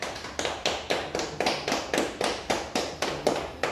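A steady run of sharp taps, about four a second, that stops just before the end.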